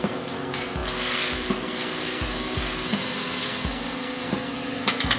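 Ribeye steak sizzling in a hot frying pan. The hiss swells louder for a couple of seconds about a second in, over a steady low hum, and a few sharp metallic clicks of cooking tongs come near the end.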